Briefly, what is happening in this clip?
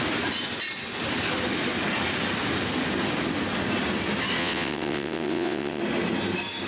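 Freight train of tank cars rolling past close by on curved track: steady rumble and clickety-clack of steel wheels over the rails.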